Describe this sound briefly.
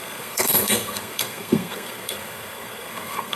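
Wooden skewers of Korean fish cake clacking against each other and the frying pan as they are laid into the broth.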